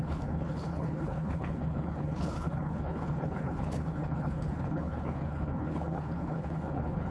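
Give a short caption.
Steady cabin drone of a Boeing 737-700 in cruise: its CFM56-7B engines and the rush of air, heaviest in the low range.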